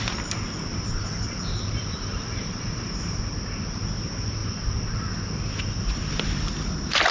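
Steady high-pitched trill of insects, typical of crickets, with a brief burst of rustling noise about six and a half seconds in.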